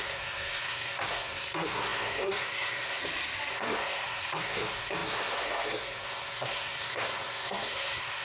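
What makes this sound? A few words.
stirring pan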